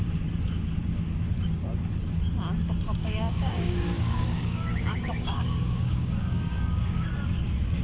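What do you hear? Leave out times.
Steady engine hum and road noise heard from inside a moving road vehicle, with no change in speed or gear.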